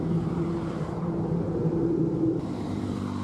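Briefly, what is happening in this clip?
Highway traffic dominated by heavy diesel lorries driving past: a steady engine drone and tyre noise, with the pitch gliding as vehicles pass.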